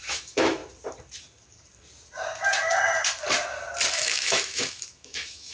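A rooster crowing once, a drawn-out call of about two and a half seconds that starts a little after two seconds in. A single sharp knock sounds near the start.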